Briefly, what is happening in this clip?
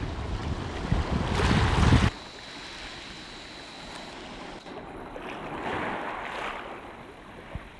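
Sea water washing against a rocky shore, with wind on the microphone.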